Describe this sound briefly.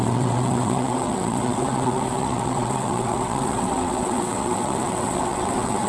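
Diesel engine of a loaded dump truck labouring uphill.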